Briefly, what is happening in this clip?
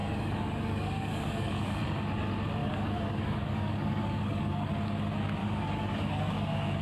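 Heavy construction machinery engine running steadily: a constant low drone that neither rises nor falls, with voices faintly underneath.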